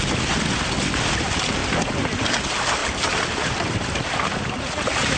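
Wind buffeting the microphone over the rush of water along the hulls of a Hobie Cat 18 catamaran under sail, with repeated splashes of spray.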